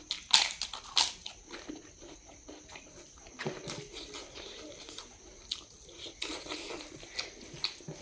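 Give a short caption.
Close mouth sounds of someone eating: chewing with scattered sharp crunches.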